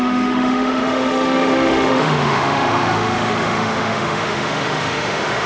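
Racing car engine holding a steady high note, then dropping sharply in pitch about one and a half seconds in and running on at the lower note.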